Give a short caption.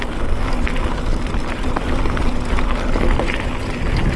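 Mountain bike being ridden: steady wind rumble on the microphone, with scattered clicks and rattles from the bike and trail.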